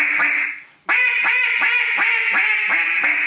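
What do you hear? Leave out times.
FDWC Juggernaut, a timber-style single-reed duck call, blown in long runs of rapid, loud, raspy duck quacks broken by several brief pauses.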